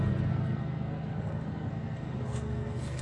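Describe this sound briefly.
A few short crunches and scrapes of footsteps on dry leaf litter and loose stony ground, over a steady low background hum.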